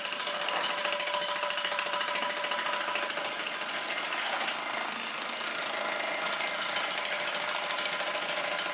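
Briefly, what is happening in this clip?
Two electric demolition hammers, a 15 kg Hilti TE 1500 and a 30 kg DeWalt breaker, running at once with their chisel points driven into concrete blocks: continuous, steady hammering as the concrete cracks and breaks away.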